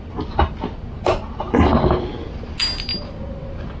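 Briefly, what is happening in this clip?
Scattered clicks and knocks of equipment being handled close to the microphone.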